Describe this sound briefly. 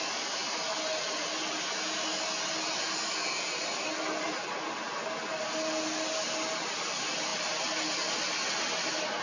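Kobelco SK200 hydraulic excavator's diesel engine and hydraulics running steadily under load while it digs, a continuous whirring drone with a faint hum that wavers in and out.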